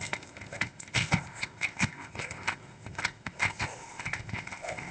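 Irregular clicks and taps of hard plastic as a hand handles and turns a toy train engine close to the microphone.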